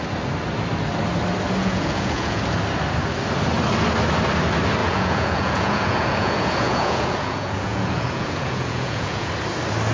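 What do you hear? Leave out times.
City road traffic: cars and buses driving past on a busy street, a steady hum of engines and tyres.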